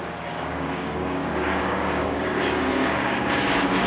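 Single-engine propeller plane's engine droning and growing steadily louder as it approaches and passes low overhead.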